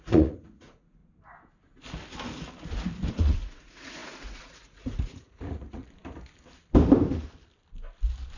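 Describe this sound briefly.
Packaging being handled: a plastic bag and styrofoam packing rustling and crinkling in irregular spells.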